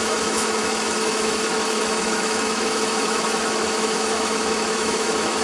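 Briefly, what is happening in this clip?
Film projector running: a steady mechanical whirr with a constant hum that does not change, and a few faint ticks.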